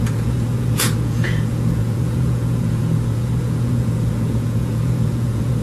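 A single sharp tap from a hand on a spread of tarot cards about a second in, over a steady low hum.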